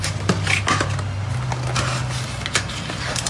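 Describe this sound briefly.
Crinkling and rustling handling sounds with scattered light clicks, over a low steady hum.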